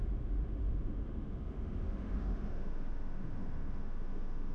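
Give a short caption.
Car driving with a heavy low road rumble.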